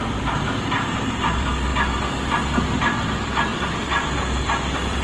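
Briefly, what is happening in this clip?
Recorded steam-locomotive sound from a Zimo DCC sound decoder in a Bachmann OO-gauge LYR 2-4-2T tank engine model, played through its small speaker. It starts with rhythmic exhaust chuffs, which give way to a steadier hiss with a few short sharp hisses.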